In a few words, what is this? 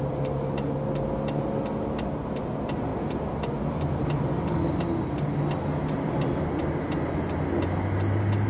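turn signal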